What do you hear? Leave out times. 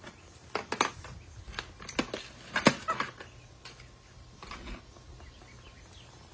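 Tools and a steel chain clattering in a plastic toolbox as a capuchin monkey rummages through it.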